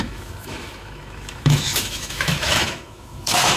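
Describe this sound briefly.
Plastic cover panel of a twin-tub washing machine being unscrewed and lifted off: a series of sharp plastic knocks and clunks, with a screwdriver rattling against the casing.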